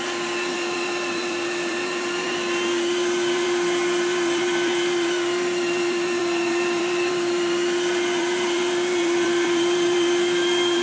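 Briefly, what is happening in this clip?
Rotary carpet-extraction machine and its suction hose running during hot-water carpet cleaning: a steady hum with a higher whine that wavers slightly in pitch.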